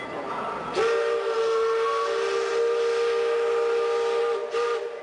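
Steam whistle of the Liberty Belle sternwheel riverboat blowing one long blast of about three and a half seconds, two close low notes sounding together, then a brief short toot near the end.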